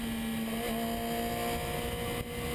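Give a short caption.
Yamaha R6 inline-four sport-bike engine heard from onboard at high revs, with constant wind noise.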